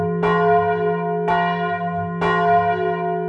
Ctr de l'Église, Mametz, France - église St-Vaast de Mametz - Pas-de-Calais - 12h+Angélus
église St-Vaast de Mametz - Pas-de-Calais
Une seule cloche - 12h+Angélus
"Cette cloche a été fondue le 14 juillet 1862 et bénite solennellement sous l’administration de Messieurs Chartier Prosper maire de la commune de Mametz département du Pas de Calais et Scat Jean-Baptiste Adjoint. Monsieur l’abbé Delton, Amable Jean-Baptiste desservant la paroisse de ladite commune.
Elle a reçu les noms de Félicie Marie Florentine de ses parrain et Marraine Monsieur Prisse Albert Florian Joseph attaché au Ministère des Finances et Madame Chartier Prosper née Félicie Rosamonde Lahure."